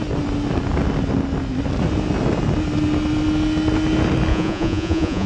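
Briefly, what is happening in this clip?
Sport motorcycle engine running under way, its note rising and falling with the throttle through the bends, with heavy wind noise on the microphone.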